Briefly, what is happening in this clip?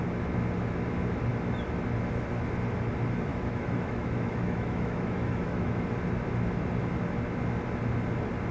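A steady low machine hum with several steady tones.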